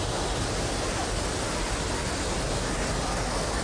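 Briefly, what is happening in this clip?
Steady, even rush of a wide two-tier waterfall pouring over a stone weir, the river running strong.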